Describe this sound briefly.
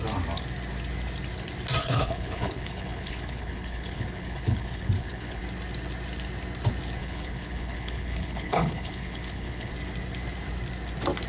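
Salmon fillets frying in a nonstick pan.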